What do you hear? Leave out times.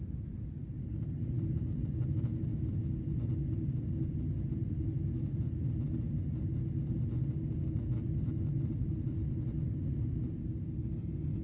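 Steady low rumble of a Boeing 777-300's cabin in flight on the descent.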